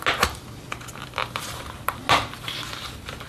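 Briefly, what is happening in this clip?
Zipper of a leather watch pouch being unzipped, with rustling handling of the leather and its suede lining. A few sharp separate clicks follow later.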